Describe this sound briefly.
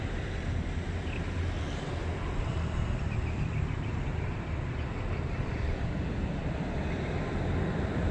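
Wind rumbling on the microphone over distant road traffic, a steady low noise without a break.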